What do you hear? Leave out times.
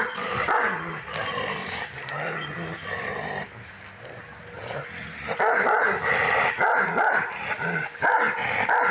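Large Kangal shepherd dogs barking at each other in short bursts.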